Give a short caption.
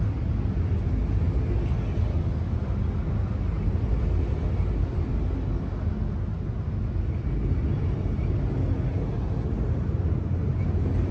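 Freight train of autorack cars rolling past: steady noise of steel wheels running on the rails, with a faint clickety-clack.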